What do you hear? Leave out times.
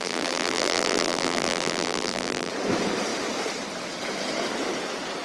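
Sea swell washing and splashing against shore rocks: a steady rush of surf.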